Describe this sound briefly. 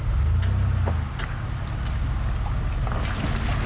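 Chevrolet Colorado ZR2 pickup's engine revving up and down again and again under load as it crawls up a rocky creek bed. Water splashes and there are scattered knocks from the tyres on rock.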